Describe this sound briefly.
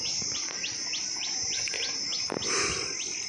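A steady, high-pitched insect chorus.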